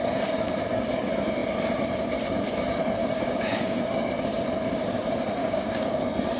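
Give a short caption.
Homemade waste oil burner firing into a barrel furnace, its flame making a steady, even rushing noise with no breaks.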